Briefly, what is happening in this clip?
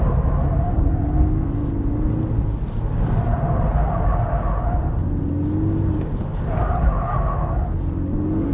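2013 Ford Focus ST's turbocharged 2.0-litre four-cylinder heard from inside the cabin, driven hard and rising and falling in pitch many times, with tyres squealing in repeated bursts.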